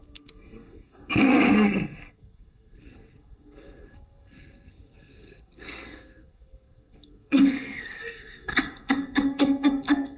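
Long-haired ginger domestic cat meowing loudly once, about a second in. Near the end, a quick run of short repeated sounds, about four a second.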